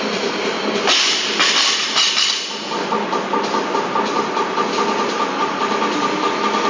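Barbell loaded with rubber bumper plates dropped to the gym floor: one loud bang about a second in, then two or three weaker bounces within the next second. A steady mechanical drone runs underneath, with a faint steady whine joining it from about two and a half seconds in.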